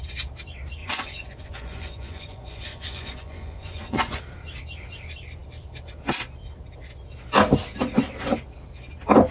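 Blue masking tape being peeled and picked off a small metal block plane body, with two sharp snaps a few seconds apart. Near the end, a quick run of light knocks and a clunk as the plane body is set down on the wooden bench.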